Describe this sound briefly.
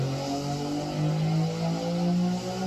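Mazda RX-7's three-rotor rotary engine idling.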